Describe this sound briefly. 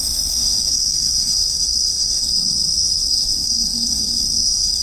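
A chorus of autumn crickets, bell crickets (suzumushi) among them, singing steadily in several overlapping high pitches, with a faint low rumble beneath.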